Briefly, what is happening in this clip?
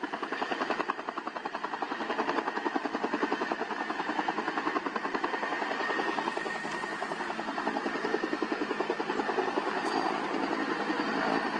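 Two-bladed Bell helicopter hovering with a load slung on a long line: a steady, fast beat of the rotor blades over a constant high turbine whine.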